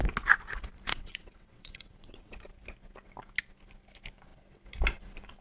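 Close-miked chewing and wet mouth noises of a man eating lasagna, with short clicks and scrapes of a metal fork in a disposable food tray.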